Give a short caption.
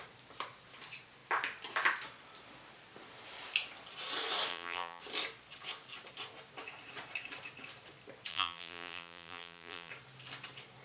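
Close-miked eating sounds: crab shells clicking and crackling as the meat is picked out by hand, with wet chewing in between. The clicks come irregularly.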